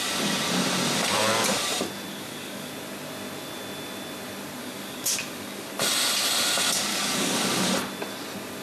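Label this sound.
sewing machine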